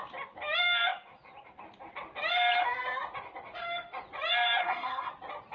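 Chickens calling: a string of loud, drawn-out calls every second or two.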